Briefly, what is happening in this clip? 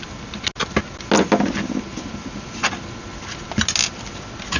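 Handling noise from the opened plastic multimeter case being moved on a workbench: a few scattered light clicks and knocks.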